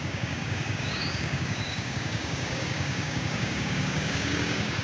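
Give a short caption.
Motorcycles and auto-rickshaws driving through a flooded street: a steady wash of engine noise and tyres ploughing through standing water, with a few brief horn beeps.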